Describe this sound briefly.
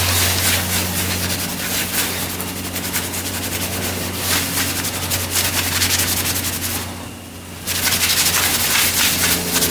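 A cloth shop rag rubbing and wiping the oily cylinder deck and piston top of a Clinton small engine, in quick scratchy back-and-forth strokes.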